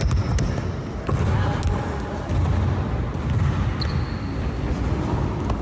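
A basketball being dribbled on an indoor gym court, several sharp bounces in the first two seconds, with brief squeaks of sneakers on the floor.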